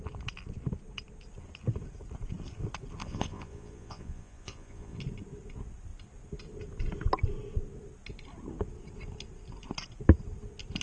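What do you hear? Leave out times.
Underwater recording from a scuba diver's camera: scattered irregular clicks and knocks over low rumbling and a faint steady hum.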